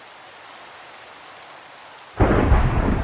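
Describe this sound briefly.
Steady, faint rain.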